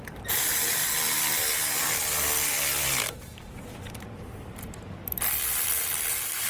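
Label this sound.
power ratchet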